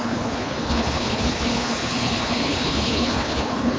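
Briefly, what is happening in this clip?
Tokaido Shinkansen train running on the station tracks.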